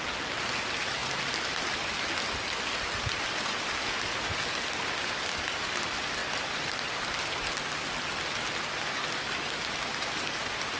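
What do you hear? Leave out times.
Steady rain falling: an even hiss with a few sharper ticks scattered through it.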